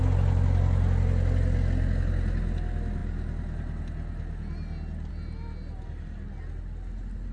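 Engine of a tractor pulling a train of passenger wagons, running at low speed as it goes past. The low engine sound is loudest at first and fades steadily as the tractor moves away.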